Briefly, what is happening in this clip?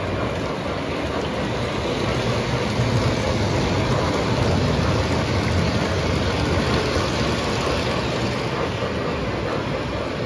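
O gauge model freight cars rolling past on three-rail track.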